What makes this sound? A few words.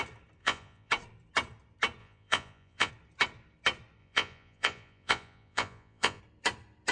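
hammer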